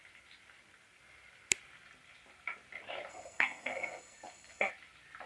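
Whole shallots tipped from a plate into a clay cooking pot and scraped in with a wooden spoon. A sharp click comes a little under two seconds in, then a run of short knocks and rustles as the shallots tumble in.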